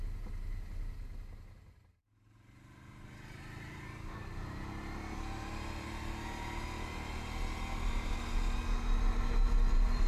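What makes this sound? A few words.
ATV engine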